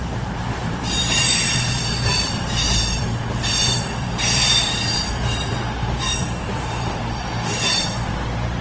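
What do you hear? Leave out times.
CrossCountry Voyager diesel multiple unit passing on curved track, its underfloor diesel engines giving a steady low hum while the wheel flanges squeal against the rails again and again in high-pitched bursts.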